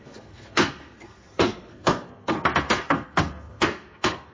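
Flamenco dancer's shoes stamping the floor in zapateado footwork: about a dozen sharp heel and sole strikes. They are spaced out at first, then come in a quick run in the middle.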